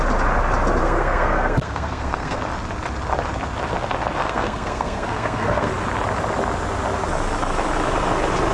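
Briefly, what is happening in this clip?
Truck running with a steady, loud noise.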